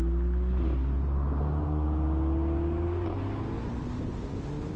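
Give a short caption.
Performance cars driven hard, an Audi S3 among them. First an engine revs up through the gears with quick shifts. After a sudden cut, cars rush past at speed several times, each pass swelling and fading away.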